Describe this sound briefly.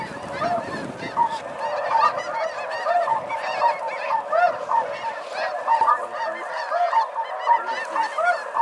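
Large flock of snow geese calling overhead: a dense, unbroken chorus of many overlapping short, high honks.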